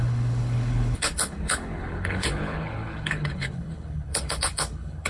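A steady low hum that cuts off just over half a second in, then a dozen or so sharp, light clicks and taps, some in quick runs, as aluminium dome-shaped bath bomb mold halves and a metal spoon are handled and knocked against a plastic tray.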